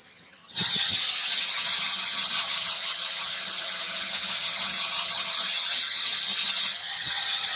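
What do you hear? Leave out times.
Power grinders working a 52100 bearing-steel knife blade.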